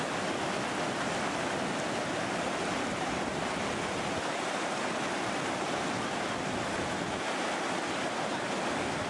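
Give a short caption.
Shallow mountain river rushing over boulders in rapids.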